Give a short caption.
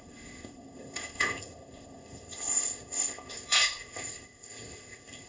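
Light clicks and clacks of tableware and crab-leg shells on a plate.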